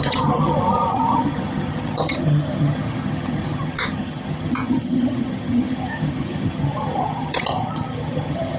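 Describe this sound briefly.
Computer mouse clicks, about ten of them spaced irregularly, some in quick pairs, over a low room background.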